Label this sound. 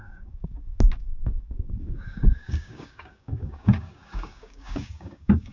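cabin lockers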